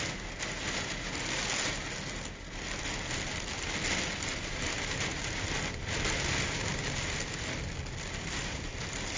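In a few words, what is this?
rain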